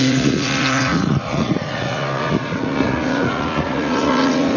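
Radio-controlled scale biplane's engine and propeller running at takeoff power as it lifts off and climbs away, a steady drone that thins out a little after about a second.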